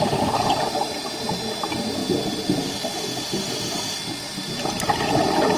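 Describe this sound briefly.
Scuba diver breathing through a regulator underwater.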